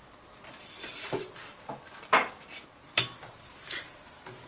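Metal pizza peel scraping under a pizza on a pizza stone in a mini kamado grill: a scraping hiss about a second in, then several sharp metal clinks and knocks against the stone and grill.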